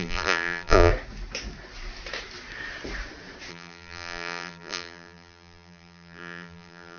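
Wreath-hung pantry door being opened, with a sharp knock about a second in, followed by soft rustling and small clicks that die away about five seconds in.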